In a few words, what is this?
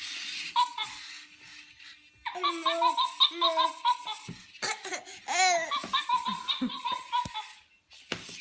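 baby laughter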